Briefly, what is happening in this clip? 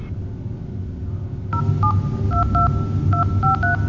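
Touch-tone phone keypad beeps as a number is dialled.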